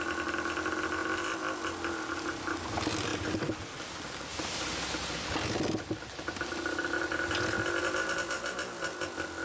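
Kawasaki KDX125's single-cylinder two-stroke engine idling steadily through an RSV expansion chamber. About three and a half seconds in, the steady note gives way to a rougher, hissier stretch for a couple of seconds before the even idle returns.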